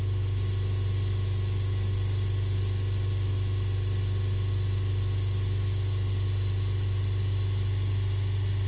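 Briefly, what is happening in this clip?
VW T5 van engine idling steadily while it warms up to operating temperature.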